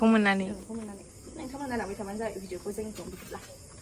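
A woman talking, over a faint steady high-pitched hiss.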